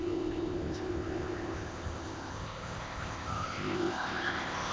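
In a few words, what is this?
road traffic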